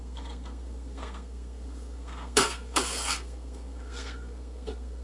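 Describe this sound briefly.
Bread knife cutting through a rolled log of cinnamon-roll dough, three cuts. Each is a sharp tap and a short scrape as the blade goes through and meets the stainless steel table.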